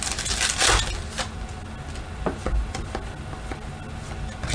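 Foil trading-card pack wrapper crinkling as it is torn open, loudest just under a second in, followed by a few faint clicks of the cards being handled.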